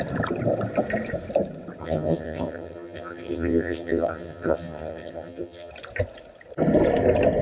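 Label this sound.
scuba bubbles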